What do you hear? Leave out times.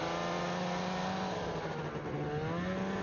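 Snowmobile's air-cooled 500 two-stroke engine revving.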